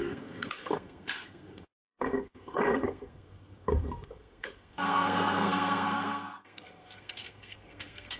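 Kitchen prep sounds: a few sharp clicks and knocks, food dropped into a blender jar with a knock about three and a half seconds in, then an electric blender running steadily for about a second and a half; light clicks near the end.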